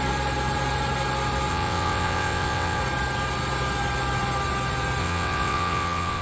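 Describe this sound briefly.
Kubota L2501 tractor's three-cylinder D1703 diesel engine running steadily under heavy, sustained load as the tractor drives uphill, with a thin steady whine above the engine drone.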